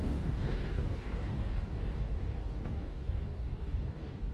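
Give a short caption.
Staten Island Railway R44 subway train rolling past on the rails.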